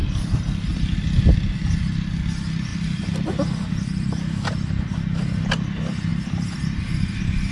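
Toro Super Recycler walk-behind lawn mower's Honda engine running steadily while mowing wet, tall grass, with a few light clicks.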